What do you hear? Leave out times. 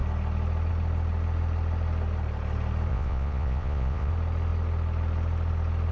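Diesel pickup truck engine idling steadily with a low, even rumble, its pitch shifting slightly a few times.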